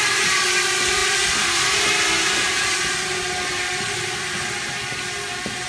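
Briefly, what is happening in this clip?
Small quadcopter drone (Parrot Bebop type) in flight, its propellers giving a buzzing whine whose pitch wavers up and down as it manoeuvres.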